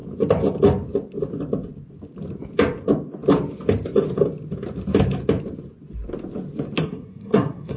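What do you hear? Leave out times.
Irregular clicks, knocks and rustling of hands and hand tools working on the wiring inside an HVAC air handler cabinet.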